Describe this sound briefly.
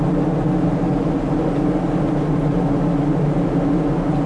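Steady low drone of a large ship's engines and machinery, heard from on board.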